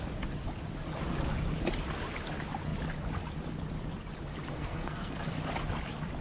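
Wind buffeting the microphone with a steady low rumble, over small waves lapping and splashing among shoreline rocks.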